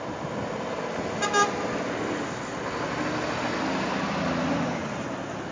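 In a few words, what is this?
truck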